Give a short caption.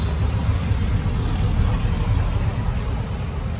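Street traffic: a steady low rumble of passing vehicles.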